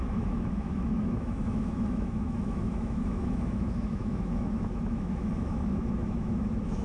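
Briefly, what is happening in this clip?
Steady wind noise buffeting a bicycle-mounted camera's microphone at racing speed, mixed with road bike tyres running on asphalt.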